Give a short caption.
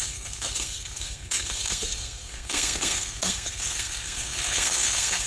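Machete chopping sugarcane stalks.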